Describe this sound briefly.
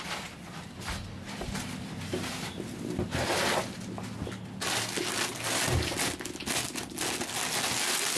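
Dress fabric, including a sheer organza dupatta, rustling and crinkling in irregular bursts as it is folded, stacked and spread out by hand. There are a few sharp knocks along the way.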